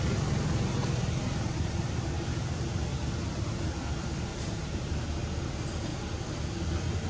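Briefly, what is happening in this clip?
Steady low rumble and hiss of nearby motor traffic, with a low engine hum underneath.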